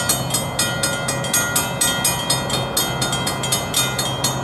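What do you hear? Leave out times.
Railroad grade-crossing warning bell ringing in rapid, regular strokes as the crossing gates come down.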